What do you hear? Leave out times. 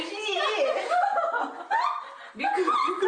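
People chatting back and forth with chuckling and laughter.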